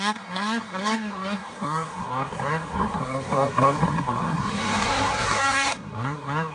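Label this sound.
snowmobile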